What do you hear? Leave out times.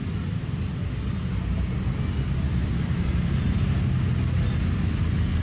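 A steady low rumble like a running engine, with a few sharp clicks.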